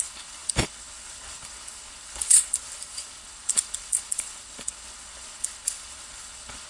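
Scattered small clicks and taps over a quiet room, with one sharper click about two and a half seconds in and a cluster of lighter clicks a little later.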